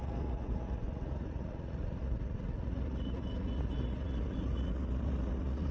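Motorcycle underway on a road: engine and road noise under heavy wind rumble on the microphone. A run of short high beeps sounds about halfway through.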